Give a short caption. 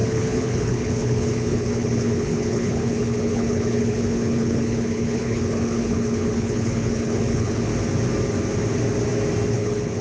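Twin Caterpillar 16-cylinder turbocharged diesels of a Damen ASD 2411 harbour tug running steadily underway, heard on board.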